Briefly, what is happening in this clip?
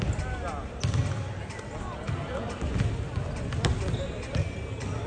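Basketballs bouncing on a hardwood gym floor in irregular thumps, with people talking indistinctly in the background.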